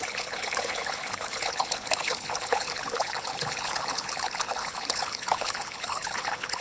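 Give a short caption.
Steady trickle of water with many small drips.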